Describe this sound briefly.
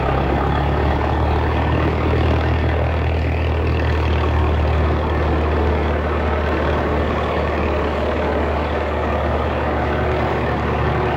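Heavy engine of a front-loader tractor running steadily.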